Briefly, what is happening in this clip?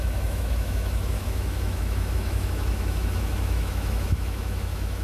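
2002 GMC C6500 truck engine idling steadily, heard up close in the open engine bay, with a strong low rumble.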